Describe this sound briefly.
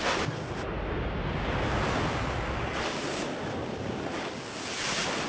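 Skis carving through water, with rushing water and spray in surging swells.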